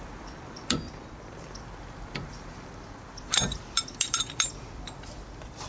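Steel socket wrench and socket clinking: a sharp click about a second in, then a quick run of ringing metallic clinks between three and a half and five seconds in.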